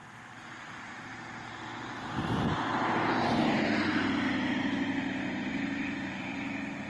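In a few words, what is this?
engine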